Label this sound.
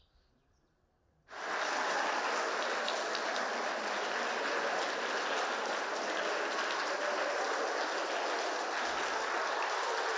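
applause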